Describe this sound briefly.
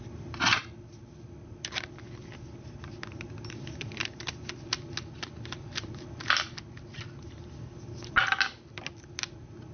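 American Series 1100 padlock being taken apart by hand: irregular metallic clicks and clinks, with a few short scrapes, as the lock body and its brass cylinder are worked and knocked against the tray.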